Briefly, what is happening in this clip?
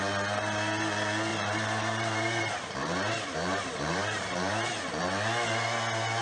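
Two-stroke Peugeot Speedfight 100cc scooter engine fitted with a Malossi 120cc bore kit, heard at the exhaust. It starts as a fast steady pulsing that grows louder.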